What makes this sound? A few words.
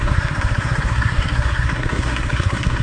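engine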